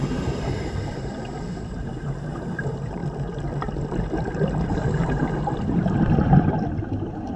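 Muffled underwater water noise, a steady low rushing with no distinct events, swelling a little in the second half.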